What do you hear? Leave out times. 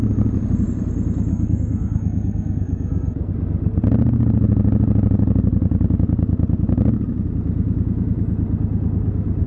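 Triumph Scrambler 1200 XC's 1200 cc parallel-twin engine running as the bike rides through city traffic, heard raw from the rider's position.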